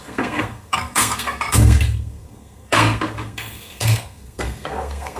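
Several separate knocks and clicks as a glass-top gas stove burner is switched on and lit and a wooden spatula is taken up in a frying pan. The loudest, a dull knock, comes about one and a half seconds in.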